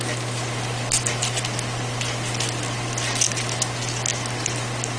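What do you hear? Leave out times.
Small crackles and clicks of stiff, ink-sprayed and scrunched paper being rolled up on a metal paper-rolling tool.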